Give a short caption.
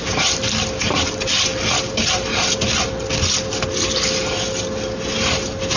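A slotted spoon scraping and stirring dry rice grains in oil around an enamelled cast-iron pot, in repeated rasping strokes as the rice toasts. A faint steady hum runs underneath.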